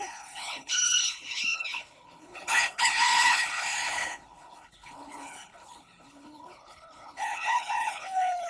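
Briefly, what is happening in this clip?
Rosecomb bantam chickens.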